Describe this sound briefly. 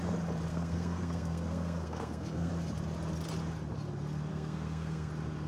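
Can-Am Maverick Sport 1000R side-by-side's V-twin engine running at a steady drone as the vehicle is driven along a dirt trail, heard from inside the open cab with rough ride and wind noise.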